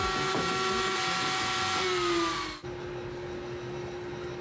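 Router with a flush-trim bit running at full speed, a steady high whine over cutting noise, as walnut is trimmed flush. About two seconds in the whine starts to drop in pitch as the router winds down, then the sound gives way to a faint steady hum.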